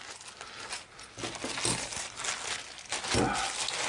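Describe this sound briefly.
Plastic mailer packaging rustling and crinkling as it is handled, with a couple of light knocks.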